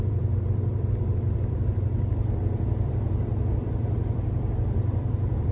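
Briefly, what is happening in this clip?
A 1966 Chevrolet Chevelle's engine running as the car cruises, heard from inside the cabin.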